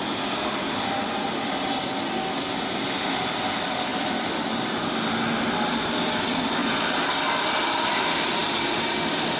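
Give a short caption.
Boeing 757's twin jet engines running at taxi power.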